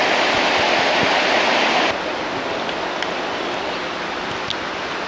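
River water rushing steadily over a rocky riffle. About one and a half seconds in, the sound steps down to a quieter, even flow, with a couple of faint clicks.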